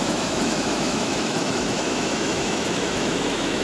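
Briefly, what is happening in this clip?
Waterfall: whitewater of a mountain stream pouring over rock, a steady loud rush of water.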